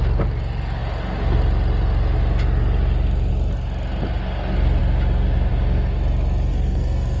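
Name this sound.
engine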